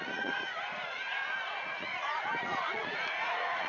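Crowd of football spectators yelling and cheering during a play, many voices at once, growing louder toward the end.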